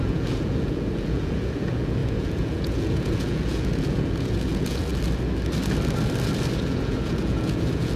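Steady noise inside a moving car's cabin: tyres on a rain-soaked road and strong typhoon wind against the car, a low, even rumble.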